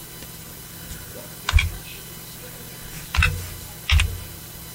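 Three faint clicks from a computer keyboard and mouse, otherwise near quiet.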